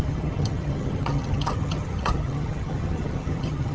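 Light sharp clicks and taps, about six or seven at uneven intervals, as a cat paws at a clear plastic cup holding ice. They are heard over a steady low rumble.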